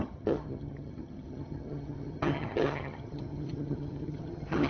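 Alpine coaster sled being hauled uphill along its metal rail track: a steady low rumble with a few sharp metallic clanks from the lift mechanism, in pairs about two seconds apart.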